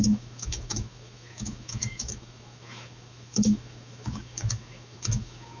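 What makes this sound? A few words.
computer keyboard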